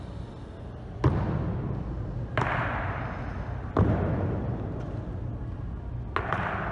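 Honor guards' boots striking the floor in a slow, stamped ceremonial march: sharp single strikes every second or so, the last a quick double, each ringing on in the echo of a large stone hall.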